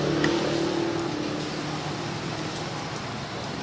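A motor vehicle's engine passing, its hum fading away over the first couple of seconds, over steady street background noise.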